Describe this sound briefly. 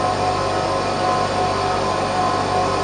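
Airnergy+ breathing-air unit running: a faint, steady hum with several held tones over a light hiss.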